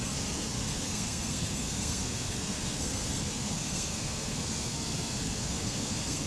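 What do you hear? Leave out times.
Rushing water of a rocky stream cascading over boulders, a steady rush with a low rumble.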